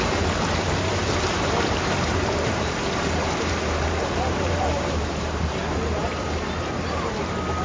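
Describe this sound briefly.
A boat motor runs steadily with a low hum over water and wind noise.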